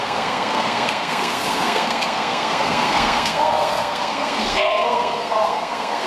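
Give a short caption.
Boots splashing through shallow water in a storm-drain tunnel over a loud, steady rush of noise, with brief indistinct voices.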